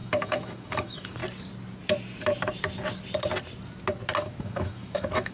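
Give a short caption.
Adjustable wrench clicking against the saddle clamp nut on a bicycle seat post as the nut is loosened.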